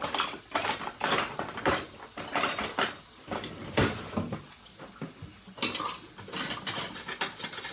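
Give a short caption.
Kitchen utensils and dishes clattering: a run of irregular metal knocks and scrapes.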